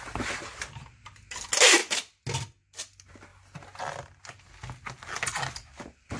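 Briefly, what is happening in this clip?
Clear packing tape being pulled off the roll and torn off several times, each pull a short, loud rip.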